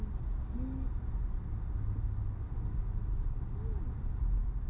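Steady low rumble of a car's engine and road noise, heard from inside the cabin.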